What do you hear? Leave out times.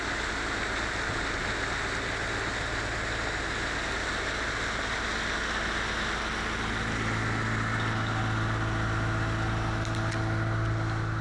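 A 43-year-old Evinrude two-stroke outboard motor running under way, with water rushing past the hull.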